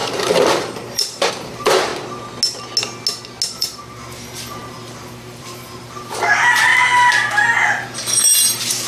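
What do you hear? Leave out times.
Scattered sharp metal clinks and knocks of engine parts and tools being handled.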